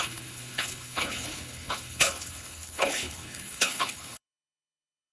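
Open wood cooking fire crackling, with irregular sharp pops several times a second over a steady low hum, until the sound cuts out near the end.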